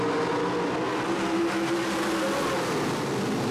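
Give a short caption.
A field of IMCA modified dirt-track race cars running around the oval, several engines heard together, their pitches rising and falling.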